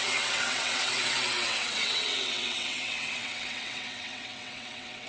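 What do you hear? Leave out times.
Angle grinder running against a steel pipe-to-flange weld with a steady whine.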